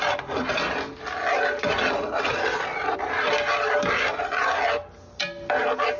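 Utensil scraping and stirring through chicken and gravy in a big pot, breaking up the stewed meat. Rasping scrapes run for about five seconds, then ease off into a few sharp taps near the end.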